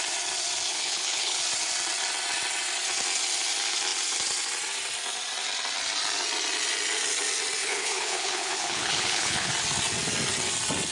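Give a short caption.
Hopper texture spray gun hissing steadily as compressed air blasts textured wall coating from its nozzle.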